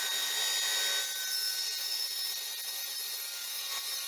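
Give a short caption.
Bandsaw running and cutting wood.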